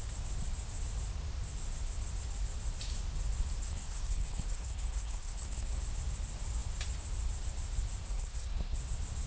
she accompanied us all the time, but when we wanted to record her, she went silent. A cricket instead
(Sony PCM D50, Primo EM172)